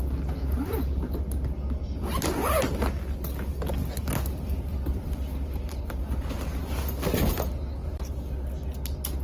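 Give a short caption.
Hard-shell suitcase being handled and packed: scattered rustling, crinkling and light clicks.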